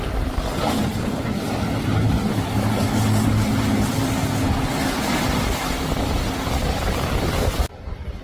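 Outboard engines of center-console boats running at speed, a steady drone with water spray and hull noise over it. Near the end the engine sound cuts off suddenly, leaving quieter wind and water.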